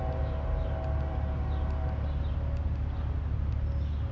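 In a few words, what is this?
horn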